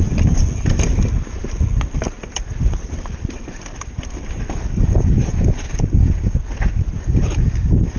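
Mountain bike riding over bare sandstone slickrock: an uneven low rumble from the tyres and ride, with scattered sharp clicks and knocks from the bike. It is louder in the first second and again around five to six seconds in.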